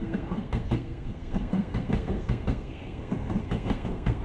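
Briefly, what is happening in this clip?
JR East 209 series electric train pulling into the station and braking to a stop. Its wheels click steadily over the rail joints while its motor whine slowly falls in pitch as it slows.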